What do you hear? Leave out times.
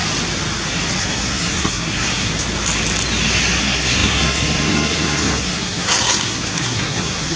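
Steady outdoor ambient noise with a low rumble.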